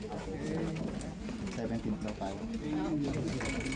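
Indistinct talk of several people at once, low voices overlapping in a crowded room.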